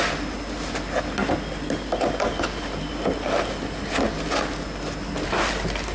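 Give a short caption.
Hands handling gift wrapping on a wooden table.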